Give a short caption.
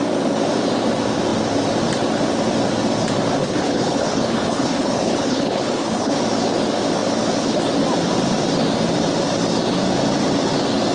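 Steady, even running noise of an outdoor air-conditioner condenser unit.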